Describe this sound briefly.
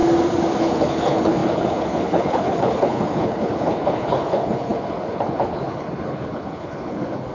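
South Western Railway electric multiple unit passing close by, its wheels rumbling and clattering over the rails and junction, with a faint whine that drops in pitch.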